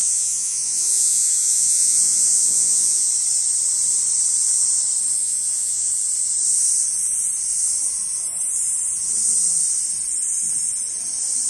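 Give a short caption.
Large-format computerized pattern sewing machine stitching leather.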